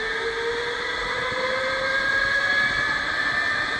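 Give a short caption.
Electric go-kart motor whining as the kart laps.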